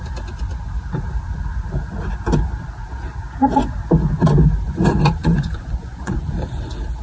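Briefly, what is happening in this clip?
Chickens settling on a roost.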